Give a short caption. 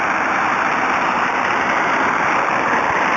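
Street traffic noise.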